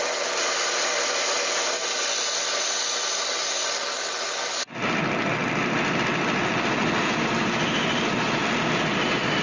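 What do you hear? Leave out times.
Belt grinder running with an N690 steel knife blade held against the belt over its contact wheel, grinding the bevels: a steady grinding noise.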